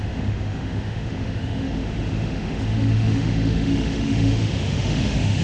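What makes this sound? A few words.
motor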